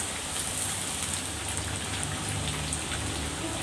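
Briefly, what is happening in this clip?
Slices of tempeh deep-frying in a wok of hot oil: a steady sizzle with scattered crackles. The tempeh has turned golden and is almost ready to lift out.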